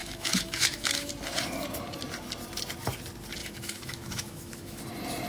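Plastic twisty puzzle being turned by hand: soft clicks and rattles of its pieces shifting, busiest in the first second and a half, with one sharper click about three seconds in.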